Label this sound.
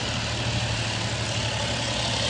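freight train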